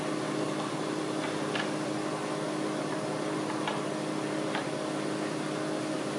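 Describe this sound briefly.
Steady mechanical hum made of several constant tones over a faint hiss, with a few faint light clicks spread through it.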